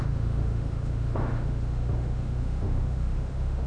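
Small water splashes where the fishing line enters the lake surface, one right at the start and another about a second in, over a steady low rumble.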